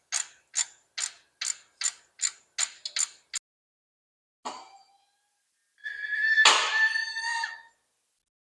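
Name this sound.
ratchet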